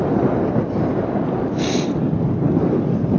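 Wind buffeting the phone's microphone: a steady low rumble, with a brief hiss about one and a half seconds in.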